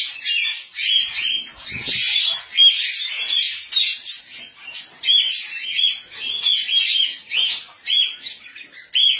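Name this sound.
cockatiel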